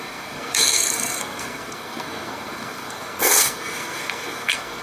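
Close-miked eating of creamy bacon carbonara: a sharp clack with a brief ringing under a second in, a short loud rush of air like a slurp or nasal breath a little after three seconds, then small wet mouth clicks of chewing a full mouthful.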